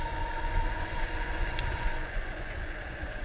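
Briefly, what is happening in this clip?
Electric bicycle riding along a paved street: wind buffeting the microphone over a low tyre rumble.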